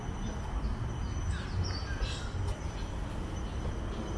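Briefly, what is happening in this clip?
Birds chirping and calling in short notes over a steady high-pitched insect drone, with a low rumble underneath.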